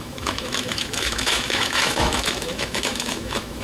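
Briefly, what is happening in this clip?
Foil trading-card packs being torn open and crinkled one after another.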